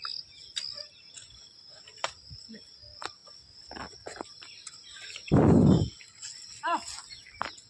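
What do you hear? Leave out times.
Insects chirping steadily in a high, even chorus, with scattered bird chirps and small clicks.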